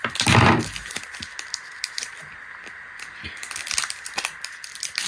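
Scissors cutting open a foil Pokémon booster pack, with a loud crackling snip about half a second in, then the foil wrapper crinkling and the cards rustling as they are pulled out.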